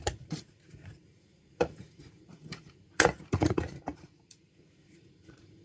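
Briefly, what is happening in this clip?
Fiskars X17 splitting axe striking and splitting dry firewood rounds on a chopping block: a series of sharp wooden knocks and cracks, irregularly spaced, some in quick pairs.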